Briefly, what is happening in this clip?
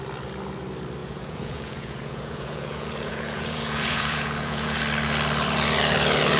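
Several de Havilland Tiger Moth biplanes' four-cylinder Gipsy Major engines and propellers flying low past one after another.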